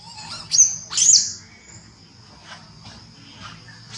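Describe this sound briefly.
Steady high drone of insects with a handful of short, sharp, high-pitched squeaks.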